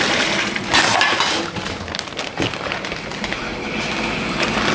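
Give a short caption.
Mushroom substrate wet-bagging machine cycling through fills: pneumatic cylinders snap its square knife valves open and shut, and pelletized substrate and water drop into plastic grow bags.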